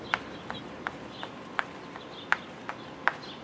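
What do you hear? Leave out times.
NJ Transit train sounding its horn on approach to the station.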